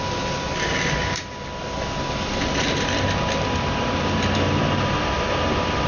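Three-phase induction motor running on a Delta VFD055E43A variable-frequency drive during a post-repair bench test, a steady running noise with a high, steady whine over it. About a second in there is a click, the sound drops, and it builds back up over about a second.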